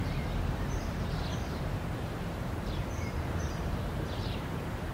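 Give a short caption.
Birds chirping quietly over a steady low rumble of background noise, with many short, high chirps scattered throughout.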